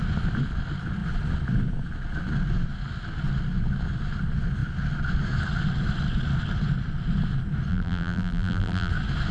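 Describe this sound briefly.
Strong wind buffeting the action-camera microphone, a steady low rumble, over the rush of choppy water under a kiteboard as it planes.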